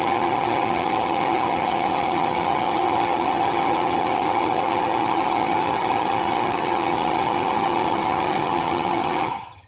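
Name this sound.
immersion blender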